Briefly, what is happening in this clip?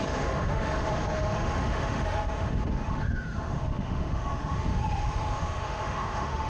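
A vehicle on the move: several steady whining pitches over a dense rumble, briefly breaking and dipping in pitch a few times.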